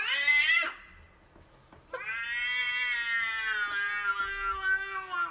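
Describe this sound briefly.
Domestic cat giving two long, drawn-out meows that sound like "whyyy".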